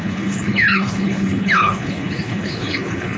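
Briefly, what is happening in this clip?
Chicks peeping: about half a dozen short, high, downward-sliding peeps at irregular intervals, over a steady low rumble.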